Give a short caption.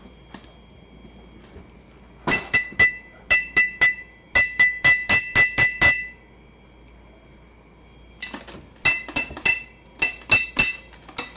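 A partly filled glass bottle being struck over and over by a toddler, each hit giving a ringing clink.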